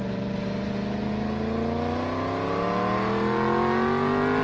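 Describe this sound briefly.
Yamaha MT-10's crossplane inline-four engine heard from the rider's seat, its pitch rising and falling in long sweeps as it accelerates and eases off, with several sudden steps in pitch at gear changes. A steady low rush of wind and road noise sits under the engine.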